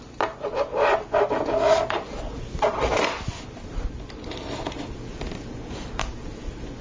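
Plastic Lego Technic parts being handled: a close run of clicks and rubbing as the outrigger arm with its gear rack is slid and set down, then quieter handling with a few single clicks as Technic pins are fitted.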